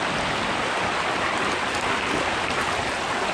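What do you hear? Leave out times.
Shallow stream running over stones, a steady rushing and babbling of water with a few faint ticks.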